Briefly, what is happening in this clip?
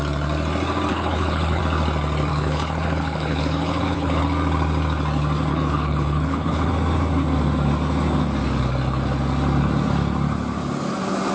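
Old loaded Toyota dump truck engine running close by, a steady deep hum.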